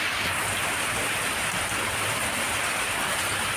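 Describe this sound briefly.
Steady rain falling onto a waterlogged dirt yard, an even hiss with a few sharper drop clicks scattered through it.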